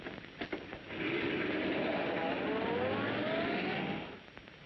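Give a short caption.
Taxi cab engine speeding up as the car pulls away.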